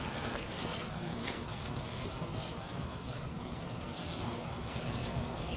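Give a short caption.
Steady outdoor ambience of insects giving a continuous high-pitched drone.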